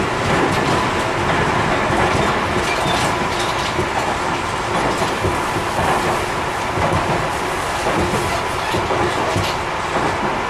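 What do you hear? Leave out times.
Tobu 50050-series electric train heard from inside motor car MoHa 58055 running at speed: a steady rumble of wheels on rail, broken by frequent clicks over rail joints, with a faint steady tone underneath.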